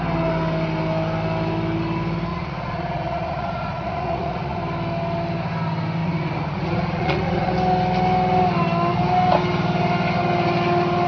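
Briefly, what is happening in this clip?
Compact skid steer loader running steadily as it drives with a loaded, raised bucket, its engine drone carrying a steady high whine that shifts in pitch a little now and then.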